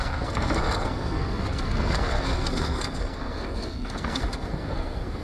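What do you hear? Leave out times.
A Canyon Spectral full-suspension mountain bike ridden fast down a dirt trail: tyres rolling over the ground, with the chain and frame rattling and knocking over the bumps. Wind rumbles over the action-camera microphone, and the loudness rises and falls with speed.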